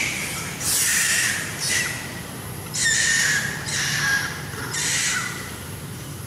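A series of about six harsh, breathy animal calls, roughly one a second, stopping near the end.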